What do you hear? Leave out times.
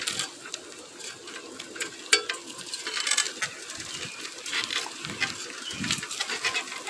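Bicycle being ridden over asphalt, giving a run of irregular clicks, rattles and short squeaks.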